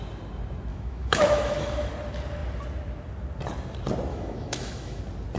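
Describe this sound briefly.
Badminton rackets striking the shuttlecock in a fast doubles rally: about seven sharp hits at uneven intervals.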